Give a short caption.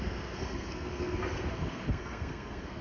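Volvo tracked excavator's diesel engine and hydraulics running under load as it tears into a wood-frame building, with scattered cracks and knocks of timber breaking.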